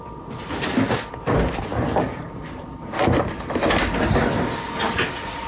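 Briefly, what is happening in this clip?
A door being opened by its round metal doorknob.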